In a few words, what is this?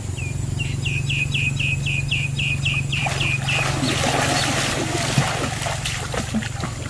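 water splashing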